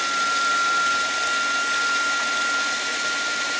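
Electric food processor running flat out, grinding chocolate sandwich biscuits to crumbs, with a steady whine over the motor noise. Near the end it is switched off and the whine drops in pitch as the motor spins down.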